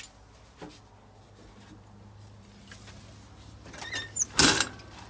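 A heavy truck cab door squeaks and shuts with a loud clunk about four and a half seconds in, over a steady low hum.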